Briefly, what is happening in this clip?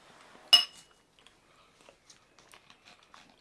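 A person chewing food close to the microphone, with scattered small mouth noises. A handful of sharp clicks and clinks cut through.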